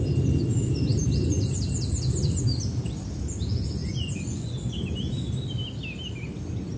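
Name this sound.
birds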